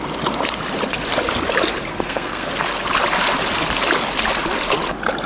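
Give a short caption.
Creek water rushing and splashing.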